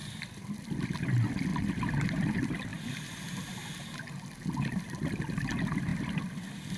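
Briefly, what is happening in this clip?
Scuba diver breathing through a regulator underwater.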